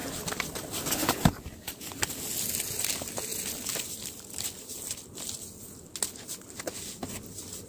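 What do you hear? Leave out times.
Footsteps and scuffing on dry ground while an extension cord is handled.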